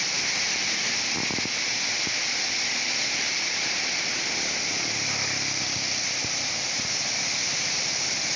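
Water overflowing the edge of a brim-full steel canal and falling back into the river below, making a steady rushing splash. A few knocks come about one and a half seconds in, and a vehicle's low engine hum passes about five and a half seconds in.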